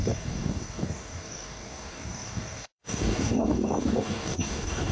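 Steady aircraft noise on an airport apron: a constant high whine over a rumbling hiss, with low buffeting. The sound cuts out for a moment about two and a half seconds in and comes back louder.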